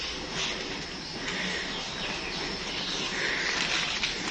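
Outdoor background noise with faint, scattered bird chirps and a few sharp clicks near the end.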